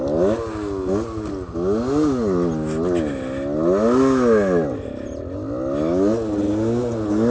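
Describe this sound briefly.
Single-cylinder engine ticking over.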